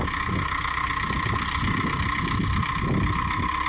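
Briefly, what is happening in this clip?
LKT-81 forestry tractor's diesel engine running steadily while its hydraulic crane works, with a steady high whine over the engine. Irregular low gusts of wind buffet the microphone.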